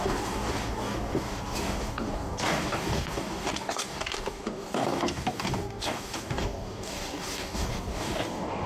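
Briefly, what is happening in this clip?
Plastic rubbish bags rustling and crinkling as they are handled and rummaged, with scattered clicks and knocks of cans and bottles.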